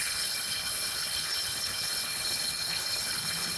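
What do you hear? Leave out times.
Lathe skimming a Maruti Suzuki Swift rear brake drum: the cutting tool shaves the spinning drum's braking surface with a loud, high-pitched metallic squeal that shifts in pitch and strength a few times as the cut goes on.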